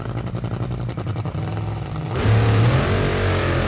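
Top Fuel dragster's supercharged nitromethane V8 running with a fast, even crackle, then about two seconds in opening up for the burnout: much louder, its pitch rising and falling as the rear tyres spin.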